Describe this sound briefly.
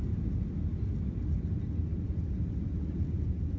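Boeing 737 jet engines and airframe heard from inside the passenger cabin as a steady low rumble.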